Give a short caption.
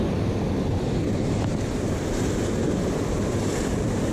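Ocean surf breaking and washing over rocks, with wind rumbling on the microphone.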